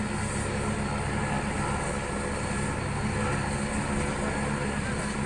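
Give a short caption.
AgustaWestland AW109 Grand helicopter running on the ground with its rotor turning.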